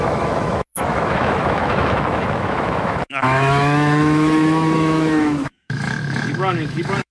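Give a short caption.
Moped's small engine running steadily under way, its note shifting a little with the throttle, over wind rushing across a phone microphone. The sound cuts out briefly several times.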